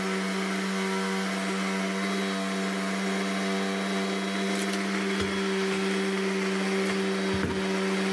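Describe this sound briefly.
A steady mechanical hum runs throughout.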